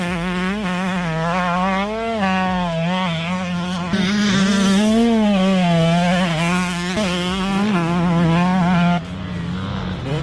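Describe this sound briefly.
2018 Husqvarna TC125's 125cc two-stroke engine being ridden hard, its revs climbing and falling over and over as the throttle is worked.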